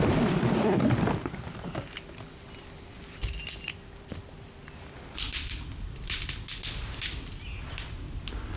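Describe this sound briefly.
Log campfire burning.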